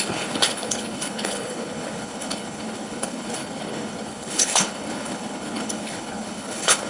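A 3D-printed plastic plunger block being tilted so it slides on its metal guide bar, giving faint clicks of handling and then three sharp plastic-on-metal knocks in the second half.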